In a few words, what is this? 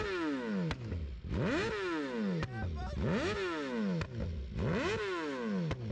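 motorcycle engine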